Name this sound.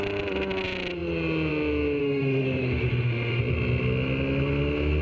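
motorcycle engine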